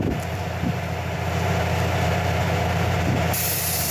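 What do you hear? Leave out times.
Air-fed gravity spray gun spraying paint onto a motorcycle frame.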